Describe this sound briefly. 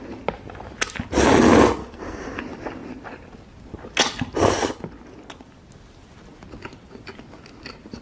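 Close-miked mukbang eating sounds: chewing and biting, with several longer bursts of slurping instant cup noodles.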